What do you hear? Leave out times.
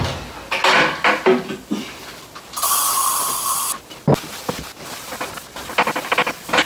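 A wooden armoire being opened and handled: a run of knocks and clicks.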